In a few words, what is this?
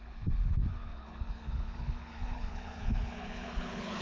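drone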